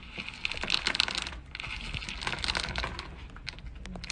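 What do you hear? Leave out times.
A cat eating dry kibble from a bowl: irregular crunching and clicking as it chews and paws the pellets about.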